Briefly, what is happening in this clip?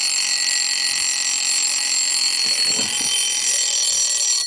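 Antique mechanical alarm clock: scattered clicks as the knobs on its back are turned.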